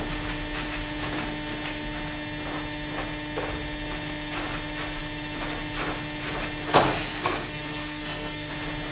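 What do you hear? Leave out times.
Steady electrical mains hum, broken by a few soft knocks.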